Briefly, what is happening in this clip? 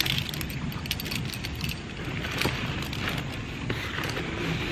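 Nylon backpack rustling and climbing hardware clinking as a rope bag, slings and sport-climbing quickdraws are stuffed into the pack.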